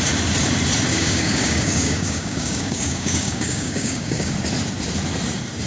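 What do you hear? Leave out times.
Intermodal freight train's container cars rolling past at close range: a loud, steady rumble and clatter of steel wheels on the rails.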